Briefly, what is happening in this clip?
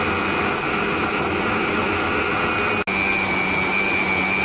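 Electric mixer-grinder running steadily with a motor whine, grinding cooked vegetables and water to a puree.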